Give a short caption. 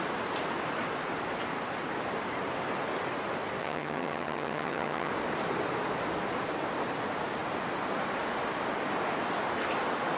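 Steady rush of surf: waves breaking on the reef and washing over the shallows.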